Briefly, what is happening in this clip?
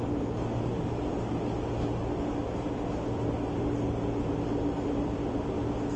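Berlin U-Bahn type H train running at steady speed through a tunnel, heard from inside the car: an even rumble of wheels on rail with a constant low hum.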